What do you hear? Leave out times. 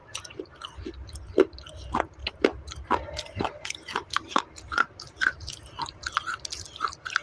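Crunching and chewing of hard, dry clay roti pieces right at a clip-on microphone.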